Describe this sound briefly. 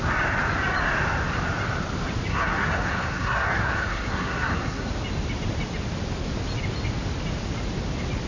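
Crows cawing.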